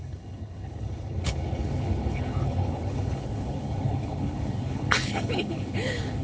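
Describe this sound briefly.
Truck engine running with a steady low rumble heard inside the cab.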